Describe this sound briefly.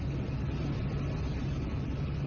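Helicopter engine and rotor noise heard from inside the cabin in flight: a loud, steady drone with a deep hum.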